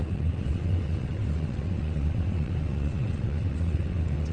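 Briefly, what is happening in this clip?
Steady low hum of running machinery.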